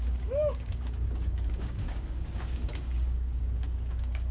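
Sportfishing boat's engine rumbling steadily while the boat drifts. Scattered clicks and knocks from the deck and gear, and a short cry about half a second in.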